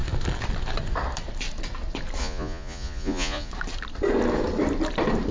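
Chopsticks and ladle clicking against an enamel bowl while noodles and soup are served, with liquid dripping and splashing. A short pitched sound comes about three and a half to four and a half seconds in.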